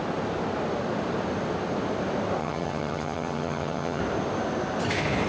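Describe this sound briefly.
Shinkansen E5-series set creeping up to a waiting E6-series set over a steady hum of train equipment.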